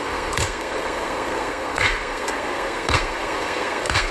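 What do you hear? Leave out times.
Small axe chopping wood on a chopping block.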